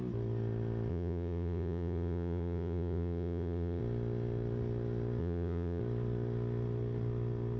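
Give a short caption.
Motorcycle engine breathing through a freshly fitted Pro Liner aftermarket muffler under way.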